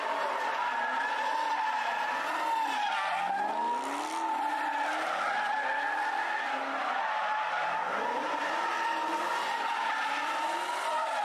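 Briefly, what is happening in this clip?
A car doing donuts.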